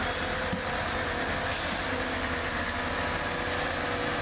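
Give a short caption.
Ropa Tiger 4 self-propelled sugar beet harvester at work: its diesel engine runs steadily while the unloading conveyor tips beets onto the heap with a dense, even noise.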